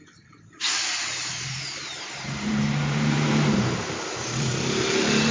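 Corded electric drill starting up suddenly about a second in and running, boring into the wooden frame of a console table, its motor note shifting as the bit bites into the wood.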